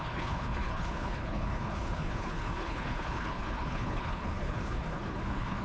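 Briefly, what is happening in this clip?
Ford Focus Mk2 race car engine running hard on track, its pitch climbing and dropping again and again with gear changes and lifts.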